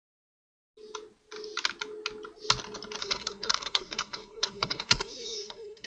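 Computer keyboard being typed on: a quick run of key clicks starting about a second in and stopping shortly before the end.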